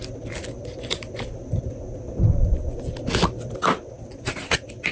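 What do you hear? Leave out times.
Glossy slime being mixed and squished: irregular sticky clicks, crackles and pops, thickening into dense runs of crackling at times.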